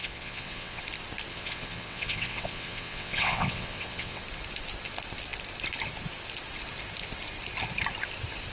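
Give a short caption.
Underwater ambience picked up by a camera below the surface.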